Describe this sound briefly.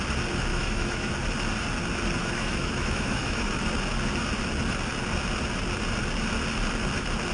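Offshore racing catamaran running at high speed: a loud, steady roar of engines mixed with wind and rushing spray, without let-up.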